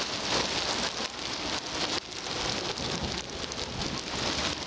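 Heavy rain mixed with small hail falling on beach sand: a dense, steady hiss of countless tiny impacts.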